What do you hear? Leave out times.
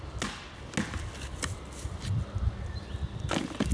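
A hand-held blade chopping into a wooden branch.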